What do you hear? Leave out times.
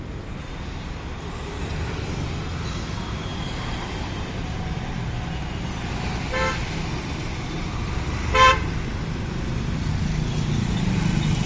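Busy city street traffic: engines of cars, motorcycles and auto-rickshaws running past in a steady rumble, with frequent short horn toots.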